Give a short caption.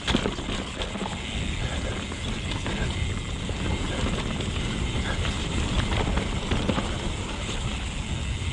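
Mountain bike riding a forest trail.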